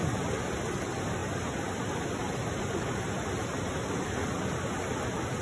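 Creek water rushing over rocks in a steady, even rush.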